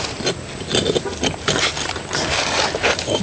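Loose clay patio bricks scraping and knocking faintly as they are pried up by gloved hands out of their bed of sand, in scattered small clicks and grating sounds.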